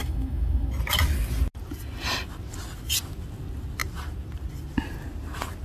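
Plastic spoon scraping and clicking against a metal camp pot while eating, a handful of short separate scrapes with the loudest about half a second in.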